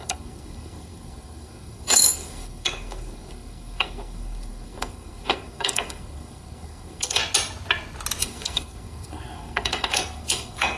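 Steel wrench clinking and clicking against a dirt bike's chain adjuster bolt and locknut as it is turned and refitted, with a loud clank about one and a half seconds in and quick runs of sharp clinks in the second half.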